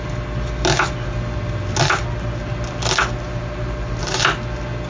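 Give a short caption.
Kitchen knife slicing an onion on a wooden chopping board.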